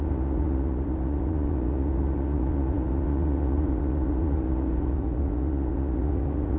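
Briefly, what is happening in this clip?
Bobcat E35i mini excavator's diesel engine running steadily while digging, heard from inside the cab.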